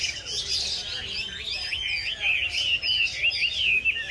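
A caged Chinese hwamei singing: a fast, unbroken run of varied whistled notes that sweep up and down in pitch.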